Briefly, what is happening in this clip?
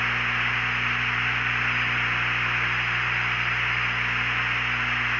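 Steady hiss of an open radio communications channel over a low hum.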